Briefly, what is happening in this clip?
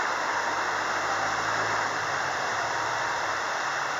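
Steady hiss of outdoor background noise.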